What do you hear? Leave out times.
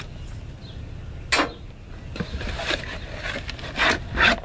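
Cardboard box and its packaging being handled as a new sealed-beam headlamp is taken out: scattered rustles and scrapes.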